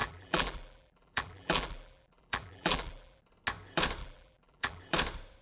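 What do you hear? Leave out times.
Heavy wooden door being opened and shut over and over.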